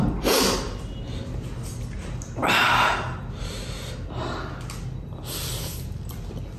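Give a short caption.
A man loudly slurping up a mouthful of spicy instant noodles.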